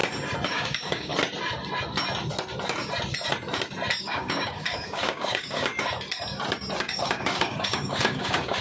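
A 30 kg mechanical power hammer striking red-hot steel held in tongs, forging a small axe head: a steady run of rapid blows, several a second, over the machine's running drive.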